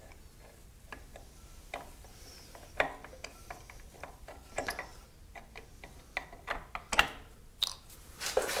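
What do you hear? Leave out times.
Metal clinks, taps and scrapes of Caterpillar D2 fuel injection pump units being handled and set down by hand onto the cast-iron pump housing.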